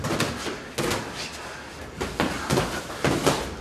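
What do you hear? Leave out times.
Boxing gloves smacking on gloves, arms and body as two heavyweights trade punches in light-contact sparring.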